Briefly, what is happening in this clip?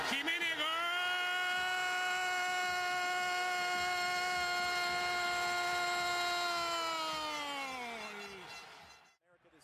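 A Spanish-language football commentator's drawn-out goal calls.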